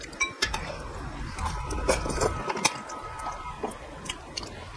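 Close-miked eating with the hands: wet squishing and smacking as fingers work fried fish in curry and carry it to the mouth, with scattered sharp clicks and light clinks against a steel plate.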